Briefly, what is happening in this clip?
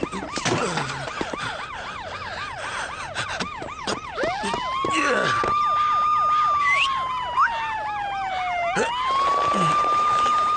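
A siren.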